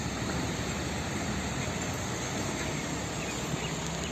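Fuel tanker truck driving past: a steady engine rumble mixed with road noise.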